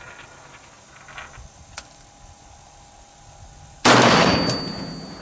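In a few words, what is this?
rifle shot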